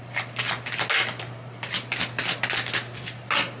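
A deck of tarot cards being shuffled by hand: a run of quick, irregular card strokes lasting about three seconds.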